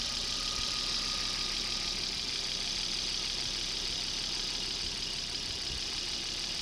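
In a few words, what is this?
car engine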